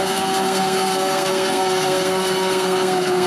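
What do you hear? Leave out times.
Claas Jaguar 840 forage harvester chopping maize and blowing it into a trailer, with the tractor running alongside: a steady high whine over machine noise.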